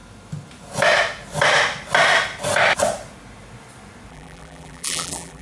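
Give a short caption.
Knife slicing a red onion on a wooden cutting board.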